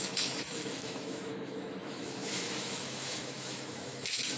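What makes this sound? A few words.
keys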